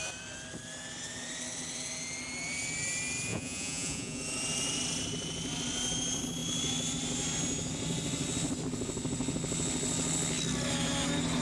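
Align T-REX 700E electric RC helicopter spooling up and taking off: a high whine rises steadily in pitch over about ten seconds as the rotor comes up to speed, then levels off, over a steady lower hum.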